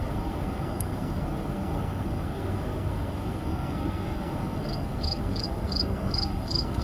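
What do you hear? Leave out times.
Steady low background rumble.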